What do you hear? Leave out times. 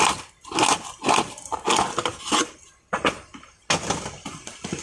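Coconut meat being pried and scraped out of the shell with a tukalan (coconut-meat scraping tool) for copra.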